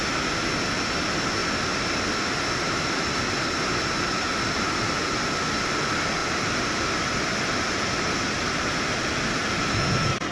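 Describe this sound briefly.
xTool S1 laser cutter running: a steady mechanical whir with a high whine on top.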